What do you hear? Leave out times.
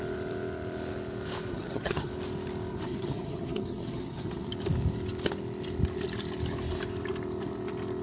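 Steady drone of a motor running at a constant pitch, with scattered short clicks and rustles of handling on top.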